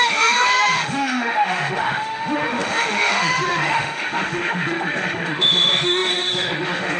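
Volleyball spectators shouting and cheering, many voices overlapping. A steady, high whistle sounds for about a second past the middle.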